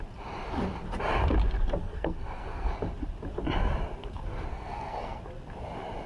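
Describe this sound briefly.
Climbing noises close to a chest-worn camera: irregular scrapes, clicks and knocks of hands and shoes on rusty metal bars and concrete, clothing rubbing on the camera, and breathing.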